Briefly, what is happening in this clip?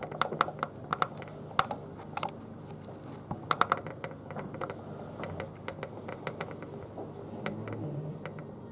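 Irregular light clicks and taps in small clusters.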